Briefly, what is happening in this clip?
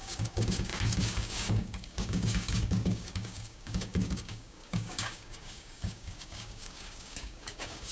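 English bulldog puppy scrambling and tussling with a hand on an artificial grass mat.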